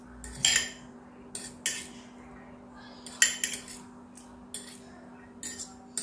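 Light, scattered clinks and taps of a utensil against a bowl as luncheon meat slices are dipped one by one into beaten egg, over a low steady hum.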